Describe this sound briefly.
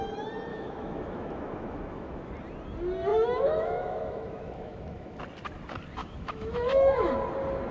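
Underwater recording of whale calls: drawn-out cries that glide up and down in pitch.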